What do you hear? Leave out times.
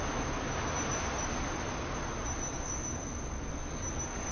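Insects trilling in one steady, unbroken high-pitched tone, over a low even hiss.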